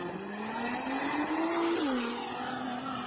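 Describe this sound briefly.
2017 Mercedes-AMG GLC43's twin-turbo V6 through an Armytrix valvetronic cat-back exhaust, loud under acceleration.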